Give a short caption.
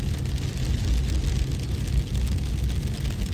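Steady wind-and-hail ambience: a deep continuous rumble with a dense hiss above it.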